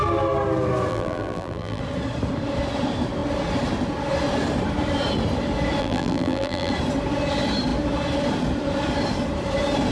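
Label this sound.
freight train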